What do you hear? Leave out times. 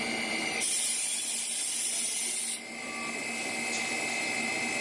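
2015 Nomura NN-16SB6 gang-type CNC lathe running a machining cycle.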